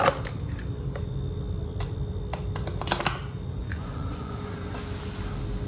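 A few sharp plastic clicks around two and three seconds in, as a two-pin plug is pushed into a wall socket and a desk fan is handled, over a low steady hum.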